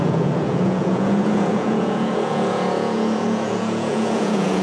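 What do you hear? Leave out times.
Light limited super stock pulling tractor engine running hard under load, its note bending up and down.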